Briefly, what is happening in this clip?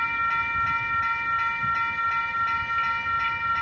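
Level crossing warning bells ring steadily with a fast repeating pulse throughout.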